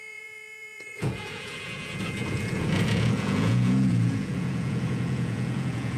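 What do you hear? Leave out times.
BMC 1.5-litre marine diesel engine starting.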